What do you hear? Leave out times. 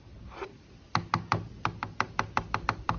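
Fingers tapping on a repaired plastic scooter rear mudguard.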